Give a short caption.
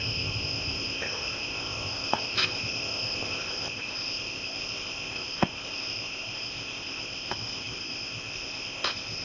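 Night insect chorus of crickets: a steady, faint, high-pitched trilling that runs on without a break, with a few sharp little clicks scattered through it.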